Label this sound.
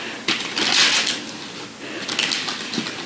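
wrapping paper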